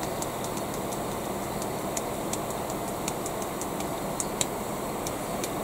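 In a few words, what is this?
room tone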